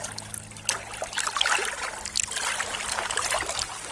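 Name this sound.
lapping water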